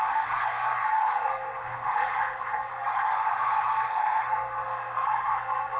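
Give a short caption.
Class 201 'Hastings' diesel-electric multiple unit under way, heard from inside its rear cab: a steady engine hum and a slightly wavering whine over the continuous running noise of wheels on rail.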